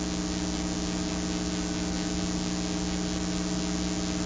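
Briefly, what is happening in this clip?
Steady electrical hum with hiss, one unchanging buzzing tone with overtones: an audio fault in the recording that covers the soundtrack.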